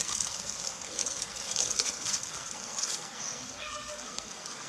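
Dry leaf litter crackling and rustling as macaques shift about on the forest floor, with a few faint short calls about three and a half seconds in.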